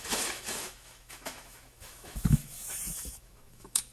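Clear plastic packaging crinkling and rustling as it is handled, loudest in the first second, then a dull thump on the countertop and a couple of sharp clicks near the end.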